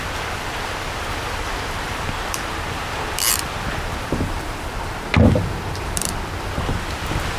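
Steady rain falling on water, a constant hiss, with a couple of brief clicks and one sharp thump about five and a half seconds in.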